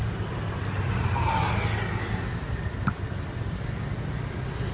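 Low, steady rumble of street traffic, with a single sharp click about three seconds in.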